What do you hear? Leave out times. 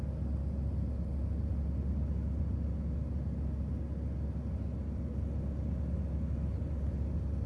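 Jet airliner cabin noise during the climb after takeoff: a steady, loud low rumble of the engines and airflow heard from a seat over the wing.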